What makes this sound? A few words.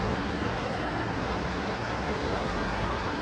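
rain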